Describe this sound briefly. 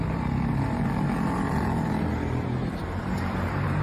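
Street traffic noise.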